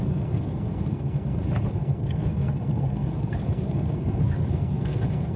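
Car driving on a gravel road, heard from inside the cabin: a steady low rumble of engine and tyres on gravel, with a few faint ticks.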